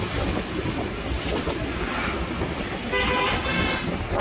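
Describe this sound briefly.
Steady road and engine noise of a moving car in street traffic, with vehicle horns honking in short blasts.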